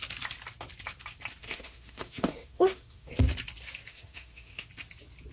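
Hands rubbing and brushing against a phone close to its microphone, making rapid crackling clicks, with a few louder knocks against it in the middle, the loudest about three seconds in.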